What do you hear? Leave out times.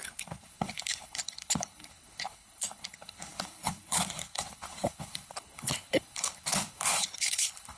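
Cellophane shrink-wrap being torn and crinkled off a sealed hobby box of hockey cards, with scattered clicks and taps of handling.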